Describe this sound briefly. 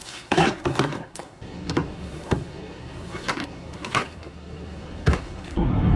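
Fishing gear being handled and loaded: a string of knocks, clunks and rattles.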